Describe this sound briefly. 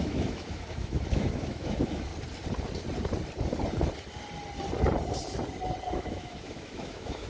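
A Southern Class 377 Electrostar electric multiple unit arrives into the platform, its wheels rumbling over the rails and pointwork.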